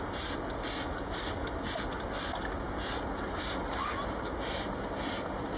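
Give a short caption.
Trigger hand sprayer misting lactic acid onto a comb of honeybees against varroa mites.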